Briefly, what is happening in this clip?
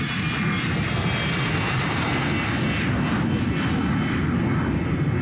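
Cessna Citation business jet's twin turbofan engines at takeoff power as it lifts off and climbs away.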